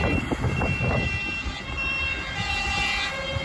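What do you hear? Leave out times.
Dutch fire engine's two-tone siren approaching, switching back and forth between a high and a low note and growing louder as it comes closer.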